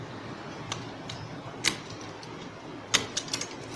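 Scattered sharp clicks and light knocks from a disassembled LCD monitor's sheet-metal chassis and cable connectors being handled. The loudest knock comes about two seconds in, and a quick run of clicks follows a little after three seconds.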